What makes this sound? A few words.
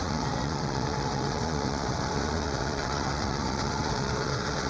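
tractor engine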